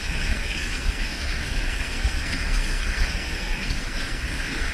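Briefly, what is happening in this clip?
Dog sled gliding over packed snow: a steady hiss from the runners with a low rumble underneath.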